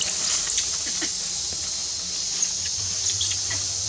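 A steady high insect buzz of the forest, with scattered short, high-pitched squeaks and chirps: several in the first second and a few more around three seconds in.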